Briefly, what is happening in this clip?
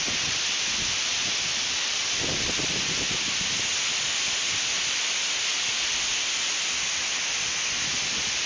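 Waterfall plunging down a rock face.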